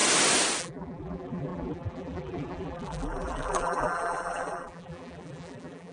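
A loud splash of water lasting about a second, over a low rumble. A second rushing sound builds from about three seconds in and cuts off suddenly a second or two later.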